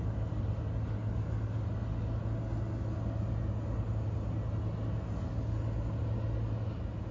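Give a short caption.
Steady machine running at constant speed: a loud, unchanging low hum with fainter higher tones over a noisy rush.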